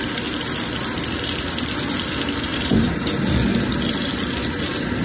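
Water running steadily from a kitchen faucet into a stainless steel sink, splashing over a small child's hands as she rinses them. A brief knock about two and a half seconds in.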